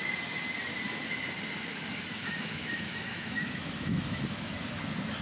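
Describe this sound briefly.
Passenger cars of a 16-inch gauge grand scale steam train rolling past on the track: a low, steady rumble of wheels on rail.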